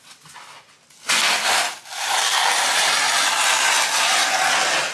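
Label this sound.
paper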